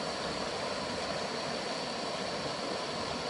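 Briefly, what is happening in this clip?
Steady high-pitched chirring of night insects with a few small clicks.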